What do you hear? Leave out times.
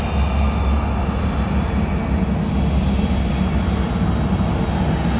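The twin Williams FJ44 turbofans of a Cessna 525C Citation CJ4 business jet on a takeoff run: a loud jet rumble with a high whine that slides slowly down in pitch.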